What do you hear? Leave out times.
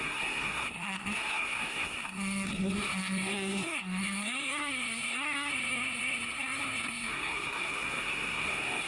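Small two-stroke nitro engine of an HPI Savage X 4.6 RC monster truck, heard from a camera mounted on the truck. It holds a steady high-pitched note and revs up and down several times as the truck drives over sand.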